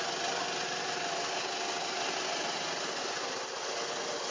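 Steady engine hum, even and unbroken, with a few held tones running through it.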